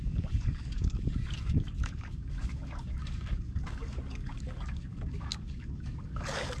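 Wind noise on the microphone and water lapping against a small boat's hull at sea, with scattered light clicks and a brief rush of water about six and a half seconds in.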